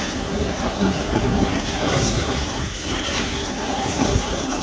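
Dog sled moving over snow: a steady, uneven rumble and scrape from the runners.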